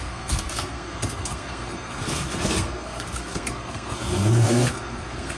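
Handling and movement noise close to the microphone: a few light knocks and rustles, then a louder low rub lasting about half a second between three and a half and four and a half seconds in.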